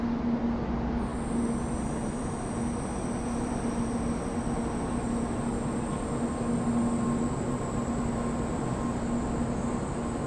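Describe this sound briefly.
N700-series Shinkansen bullet train pulling in alongside the platform and slowing, a continuous rumble with a low steady hum.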